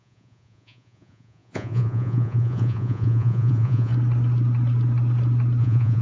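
Ampico reproducing piano's electric motor and vacuum pump switching on suddenly a little under two seconds in, after near silence, then running with a steady low hum, a rushing sound and faint ticks, before the roll begins to play.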